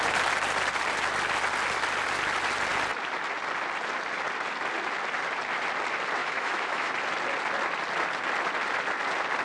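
Studio audience applauding: a long, steady round of clapping from a large seated crowd.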